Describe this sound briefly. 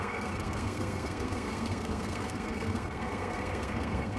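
A CB radio receiving on AM gives steady static with indistinct, garbled voices coming and going. Under it runs the steady road rumble of a moving vehicle.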